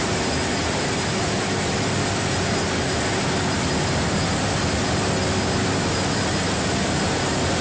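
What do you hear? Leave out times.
Large diesel generator sets running under power in a hall, a loud, steady engine drone with a constant hum that does not change.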